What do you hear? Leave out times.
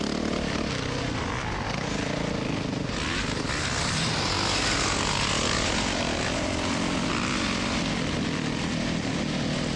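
Motocross bike engine close to the microphone, revving up and down through the gears as the bike is ridden hard around a dirt track, with the pitch rising and falling again and again.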